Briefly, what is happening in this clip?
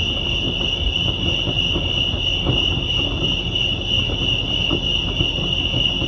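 Crickets chirping together in a steady, unbroken high-pitched trill, over a low background rumble.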